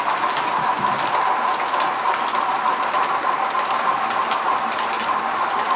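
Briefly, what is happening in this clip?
Model passenger train rolling past on a model railway, its coach wheels clicking fast over the rail joints over a steady hum.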